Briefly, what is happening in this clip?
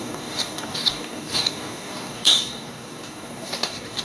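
Small carving knife slicing chips off a wooden figure: a string of faint short snicks and clicks.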